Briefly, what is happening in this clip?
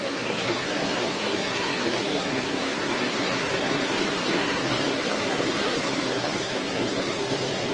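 Creek water spilling over limestone ledges of a low waterfall into a pool, a steady rushing splash. The creek is running low, so the falls have little flow.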